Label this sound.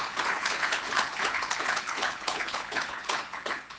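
applause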